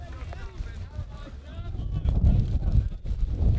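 Wind buffeting the camera microphone in a low, gusty rumble that swells past the middle, with faint distant voices of players calling out on the ballfield.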